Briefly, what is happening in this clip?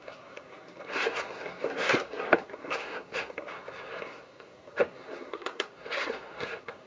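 Hand work on leather: irregular scratching and rubbing with many scattered light clicks and taps.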